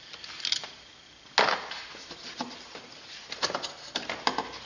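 A hose clamp being popped off and the intercooler's charge-air hose worked loose by hand: a sharp clack about one and a half seconds in, then a run of short clicks and knocks.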